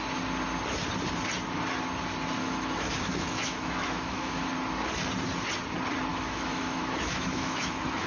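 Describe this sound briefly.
LITAI TTF-520AF cup-lid thermoforming machine running in production: a steady hum.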